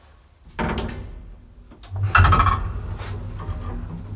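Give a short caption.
1950s–60s Sabiem traction elevator: a door shuts with a loud bang.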